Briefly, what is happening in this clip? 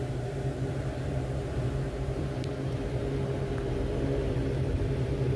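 Steady low mechanical hum, like a fan or appliance motor running.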